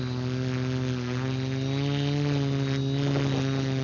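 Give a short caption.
Multirotor drone's electric motors and propellers. A low steady hum.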